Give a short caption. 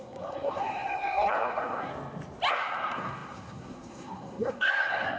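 Dogs barking and yipping with whining in between.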